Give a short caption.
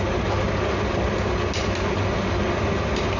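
Wooden spatula stirring and turning vegetables in an aluminium pot, with a few light, sharp knocks against the pot, over a steady low hum.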